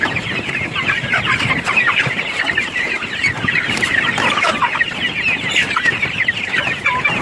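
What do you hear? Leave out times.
A flock of young chickens clucking and cheeping without a break, many birds at once.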